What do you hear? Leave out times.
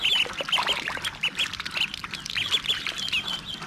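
A group of ducklings peeping continuously, a dense stream of short, high-pitched calls.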